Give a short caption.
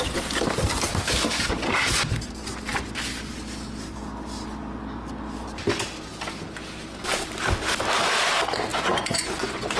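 Packaging being handled and opened: irregular knocks, scrapes and rustles of cardboard, moulded pulp trays and plastic.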